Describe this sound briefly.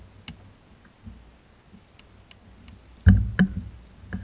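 Scattered knocks and thumps of a landing net and a fish being handled on a plastic kayak.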